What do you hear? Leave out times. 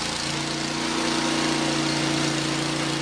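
Engine of a Hud-Son Oscar 36 portable bandsaw mill running steadily while its band blade saws through a soft maple log.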